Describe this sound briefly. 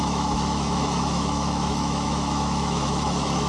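Small engine of a portable bandsaw sawmill running at a steady pitch while its blade cuts lengthwise through a cedar log.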